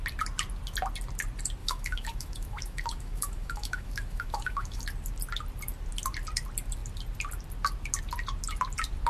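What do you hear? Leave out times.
Water dripping and splashing into a Shinto shrine's temizuya water basin: many separate drops in quick, irregular succession, some bright and ringing, without a break.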